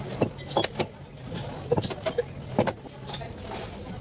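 Scattered clinks and knocks of a bottle and glassware being handled at a bar counter, over a steady low background hum.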